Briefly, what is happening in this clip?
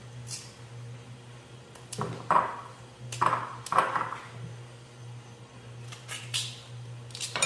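Kitchen dishes and utensils knocking and clinking at irregular intervals as boiled cassava is peeled and handled, over a steady low hum.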